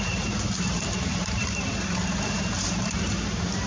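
Outdoor ambience: a steady low hum with scattered sharp clicks and crackles, and a faint thin high tone through the first half.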